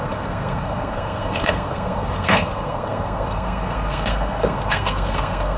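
A few short, sharp clicks and taps as a cat paws at and tugs a plush fish toy, the loudest about two and a half seconds in and a quick cluster of three a couple of seconds later.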